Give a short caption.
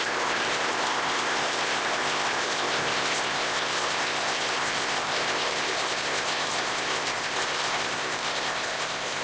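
Rain falling steadily, an even hiss with no breaks or single drops standing out.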